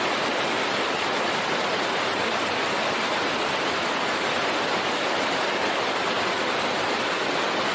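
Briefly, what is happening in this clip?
Small waterfall cascading over rocks into a pool: a steady, even rush of falling water.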